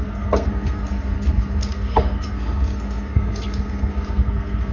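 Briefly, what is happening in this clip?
Eating with the hands: scattered mouth clicks and chewing, and fingers working rice on steel plates, over a steady low hum.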